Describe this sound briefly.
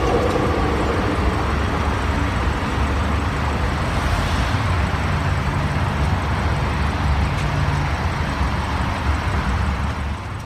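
Freight train rolling through a level crossing, with a low rumble and the crossing bell ringing steadily.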